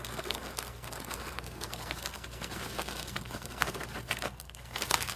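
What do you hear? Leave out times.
Plastic crouton bag crinkling as it is shaken, with croutons tumbling out into a slow cooker of soup; many small irregular crackles.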